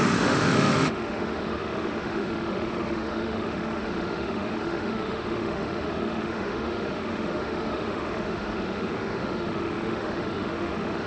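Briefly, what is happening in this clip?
Hitachi Zaxis 280 LC excavator's diesel engine running steadily, on its first run after a major repair.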